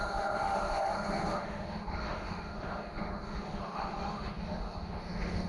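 Redlef RD1 Pro quadcopter drone's motors and propellers running in flight: a steady whirring hum of several tones over a low rumble.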